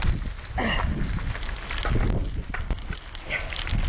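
Low rumbling wind and handling noise on a handheld camera's microphone, with a few knocks and a thump about two seconds in.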